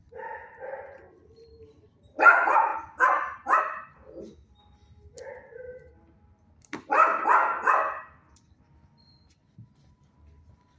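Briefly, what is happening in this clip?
Dog barking: softer drawn-out calls.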